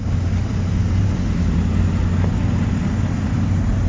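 Rally truck's engine running at low revs as the truck moves slowly, towing a car on a strap, with a steady low hum throughout.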